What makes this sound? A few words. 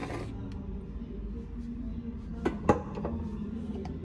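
whipped cream dispenser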